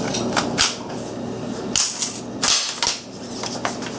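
Sharp metallic clicks and clacks of a Browning Silver Hunter 20-gauge shotgun's parts being fitted together by hand during reassembly. There are about four distinct clicks, the loudest two about two seconds in, with a few fainter taps between them.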